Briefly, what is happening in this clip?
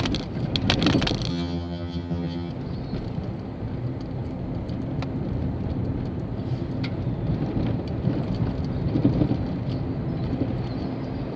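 Car being driven at low speed, heard from inside the cabin: a steady low rumble of engine and tyres.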